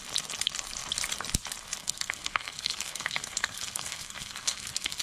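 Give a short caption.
Food frying in hot oil in a pan.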